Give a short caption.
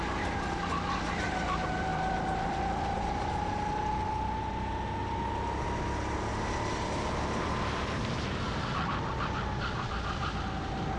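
Onboard sound of a racing kart's engine at race pace, its pitch climbing slowly as it accelerates and dropping as it slows, over and over through the lap, over a steady low rumble.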